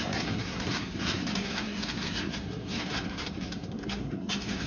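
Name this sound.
parchment paper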